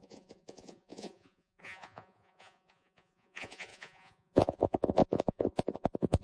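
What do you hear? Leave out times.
Long acrylic nails decorated with metal charms, tapping and scratching rapidly on household surfaces in bursts of clicks.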